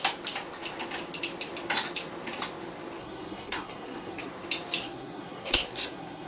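Irregular light clicks and taps of hard plastic: a jug of liquid and its small measuring cap being handled, opened and set down, with a few sharper knocks about two and six seconds in.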